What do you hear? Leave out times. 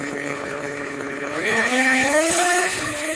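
HPI Savage 25 nitro RC monster truck's small two-stroke glow engine revving up and down over and over as it is driven, its pitch climbing and falling with each burst of throttle. It runs loud for long stretches.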